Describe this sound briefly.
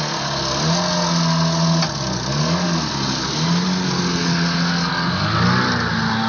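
Mercury 7.5 hp two-stroke outboard motor running in a test barrel, its propeller churning the water.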